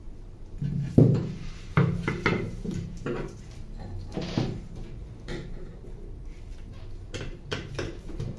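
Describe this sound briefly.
Scattered clicks and knocks of plastic parts as a laser toner cartridge is taken apart by hand, its drum lifted out and the parts set down.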